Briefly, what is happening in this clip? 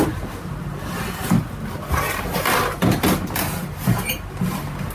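Cardboard packaging being pulled and worked out of a tightly fitting cardboard box: irregular scraping and rustling of cardboard with a few sharp knocks.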